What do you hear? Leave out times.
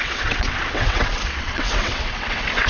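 Mountain bike riding fast down a dry dirt trail.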